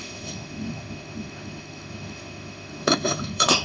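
Drilled steel baffle plates for a homemade muffler clinking against each other as they are handled: quiet at first, then a few light metallic clinks about three seconds in, the loudest one ringing briefly.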